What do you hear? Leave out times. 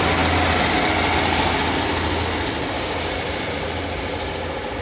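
Two-car Class 150 Sprinter diesel multiple unit pulling away from a station, its underfloor Cummins diesel engines working under power.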